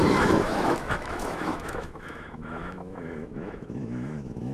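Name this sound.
dirt bike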